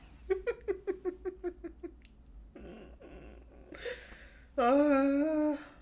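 A woman laughing in a quick run of about nine short "ha"s. Near the end comes a loud, drawn-out vocal sound about a second long whose pitch wavers.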